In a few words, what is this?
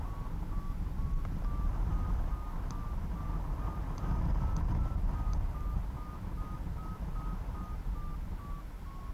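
variometer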